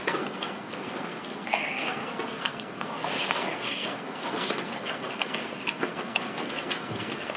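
Steady rain falling, heard as an even hiss throughout. About three seconds in, a bite and soft chewing of a piece of pan-fried pollock jeon are picked up close to a clip-on microphone.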